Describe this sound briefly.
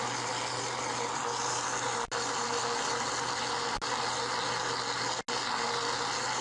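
Electric jug blender motor running, blending peach pieces, milk and ice cubes in a glass jar.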